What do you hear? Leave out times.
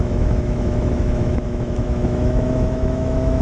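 The Caterham 7's tuned 2.0-litre Ford Zetec four-cylinder engine is under way, heard over heavy wind and road noise from the open cockpit.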